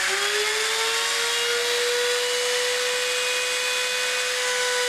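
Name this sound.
router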